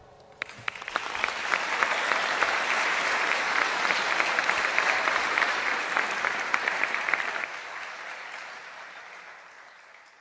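Applause as the band's final note dies away: clapping starts about half a second in, holds steady, then thins and fades out near the end.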